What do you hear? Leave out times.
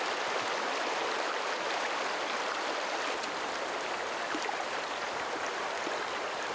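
Fast, powerful mountain river current rushing steadily over rocky rapids.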